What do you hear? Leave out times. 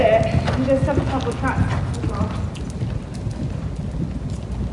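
Hoofbeats of a horse cantering on the sand footing of an indoor arena, a run of soft thuds that grows fainter as the horse moves away.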